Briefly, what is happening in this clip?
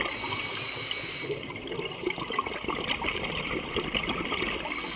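Scuba breathing underwater.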